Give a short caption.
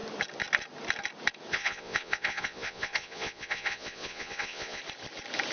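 Socket ratchet with an extension clicking in quick, uneven strokes as it backs out the bolts holding the carburetor to the cylinder head of a Briggs & Stratton OHV engine.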